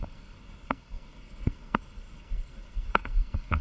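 Spinning reel ticking while a hooked trout is played: about ten sharp, short clicks at uneven intervals, bunching up near the end.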